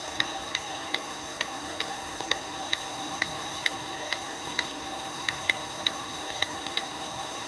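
iPhone 4 on-screen keyboard clicks as a text message is typed: faint, uneven ticks, about two or three a second, over a faint steady hum.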